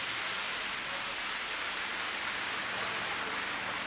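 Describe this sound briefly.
Steady, even hiss of rain falling on a wet street and on the roofs of parked cars.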